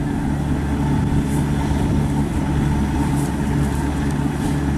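Rice combine harvester's engine running steadily as the machine cuts through the paddy.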